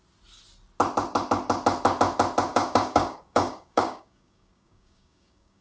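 A spoon knocking rapidly against a mixing bowl: about a dozen quick ringing taps in a steady rhythm over two seconds, then two more taps a little apart.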